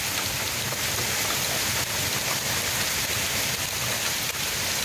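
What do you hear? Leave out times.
Heavy wind-driven rain pouring in a severe windstorm: a loud, steady, dense hiss of rain on the ground, roof and foliage.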